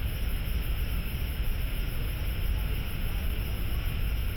北投區關渡里, Taipei City - Environmental sounds
Traffic Sound, Environmental sounds, Birdsong, Frogs
Binaural recordings
Beitou District, 關渡防潮堤, 17 March 2014